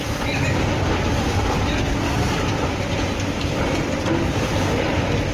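Demolition at a distance: a long-reach excavator running with a steady low rumble, with scattered clanks and knocks as it breaks up concrete debris.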